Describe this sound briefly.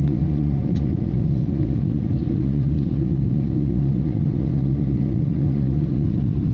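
Steady low roar inside an airliner's cabin in flight: jet engine and airflow noise heard at a window seat.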